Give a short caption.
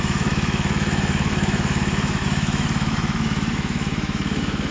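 Small gasoline engine of a portable bandsaw sawmill running steadily at an even speed.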